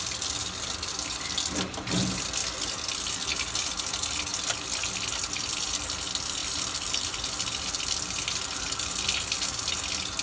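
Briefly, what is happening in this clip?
Faucet water running steadily into a sink while hands are scrubbed under the stream.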